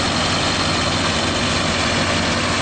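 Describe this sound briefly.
Industrial vacuum truck running, its engine and vacuum pump pulling air through a large suction hose laid into a conveyor pit.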